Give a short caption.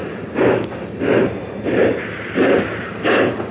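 Union Pacific Big Boy 4-8-8-4 articulated steam locomotive working slowly.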